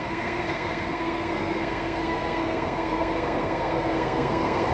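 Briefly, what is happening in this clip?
Alstom C830 Circle Line metro train heard from inside the passenger car while running through a tunnel: a steady rumble of wheels on rail with several held hum tones from the drive.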